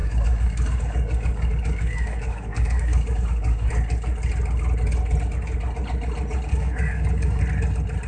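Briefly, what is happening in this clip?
Small boat's motor running steadily under way, with a heavy low rumble.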